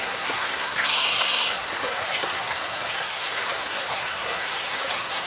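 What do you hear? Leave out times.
Outdoor pond ambience: a steady hiss.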